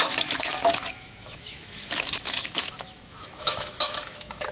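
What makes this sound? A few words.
pouring water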